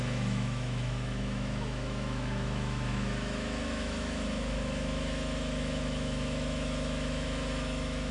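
Steady low machine hum, its tone shifting slightly about three and a half seconds in.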